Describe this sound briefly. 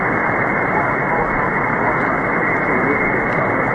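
SDRplay RSPduo receiver audio in lower-sideband mode on the 160-metre ham band: steady static hiss, cut off sharply above about 2 kHz by the sideband filter, with a weak ham operator's voice buried in the noise.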